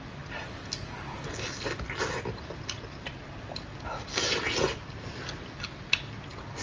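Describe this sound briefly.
Close-miked eating.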